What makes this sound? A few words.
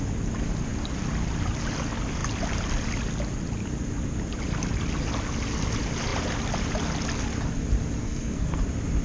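waves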